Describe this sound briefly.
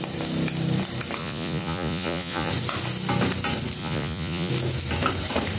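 Chopped garlic sizzling in hot oil in a pan, stirred and scraped with a wooden spatula.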